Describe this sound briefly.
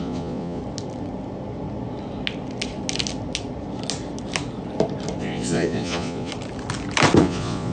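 Clear plastic wrap on a stack of comic books being slit with a small cutter and peeled away.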